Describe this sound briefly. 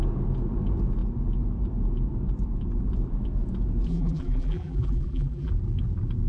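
BMW M140i's turbocharged 3.0-litre straight-six and its tyres heard from inside the cabin as a steady low rumble at a cruise, with no rise in revs.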